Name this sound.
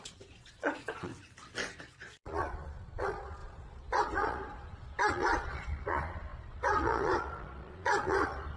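dog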